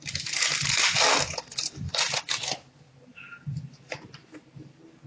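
Plastic trading card pack wrapper being torn open and crinkled for about three seconds, followed by a few light clicks of cards being handled.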